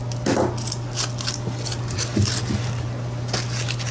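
Paper rustling and crinkling with small scattered taps and clicks as a crinkled paper flower embellishment is handled and pressed onto a journal page, over a steady low hum.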